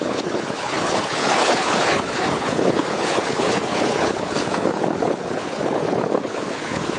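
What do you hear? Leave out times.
Wind buffeting the microphone and sea wash from a yacht moving under sail, a steady rushing noise.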